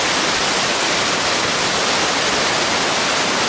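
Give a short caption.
Waterfall.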